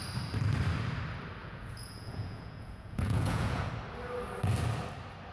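Basketballs bouncing on a hardwood gym floor: heavy, irregularly spaced thuds about a second or more apart, echoing in the large hall, with a few short high squeaks between them.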